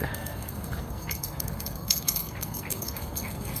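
Two small dogs at rough play, chasing each other, with scattered light jingling clicks that fit their collar tags.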